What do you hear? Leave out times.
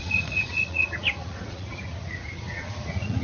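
A small bird chirping.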